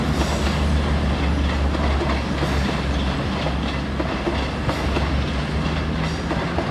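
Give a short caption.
CrossCountry Class 221 Super Voyager diesel-electric multiple unit pulling away.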